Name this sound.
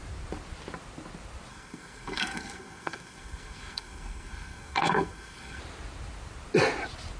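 packaging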